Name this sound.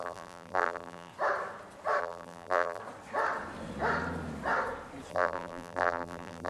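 dog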